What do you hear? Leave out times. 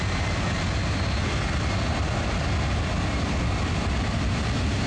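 Boeing 747-400F freighter's four jet engines spooling up for takeoff.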